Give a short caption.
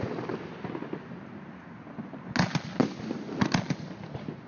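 Aerial firework shells bursting.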